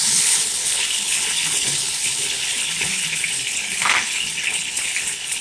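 Halved tomatoes frying in oil in a frying pan, sizzling with a steady hiss, and a short knock about three and a half seconds in.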